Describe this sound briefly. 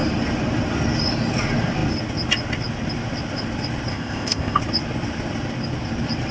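Gas stove burner running with a steady low rushing under a clay pot of heating oil, with a few faint light clicks and ticks over it.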